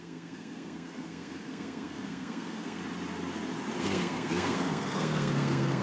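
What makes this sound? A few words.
ute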